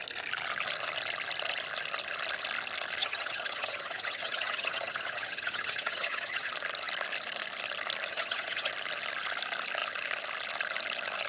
Soundscapes > Nature
Insane Pointy Marble stream
waterstream, trickle, river, drops, stream, water